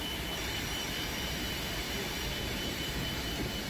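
Fire engines running their water pumps: a steady, heavy drone with a thin high whine held over it.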